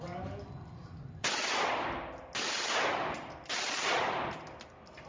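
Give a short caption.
CZ Scorpion Evo 9mm submachine gun firing on full automatic.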